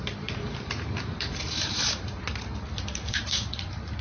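Plastic packaging crinkling and crackling irregularly as small hands try to tear the packet open, with a louder rustle about two seconds in and a sharp crack near three and a half seconds. The packet is hard to open.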